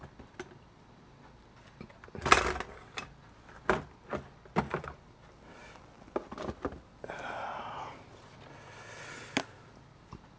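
Cardboard firework cake boxes being handled and set down on a wooden bench: scattered knocks and clicks, the loudest a few seconds in, and a scrape lasting about a second past the middle.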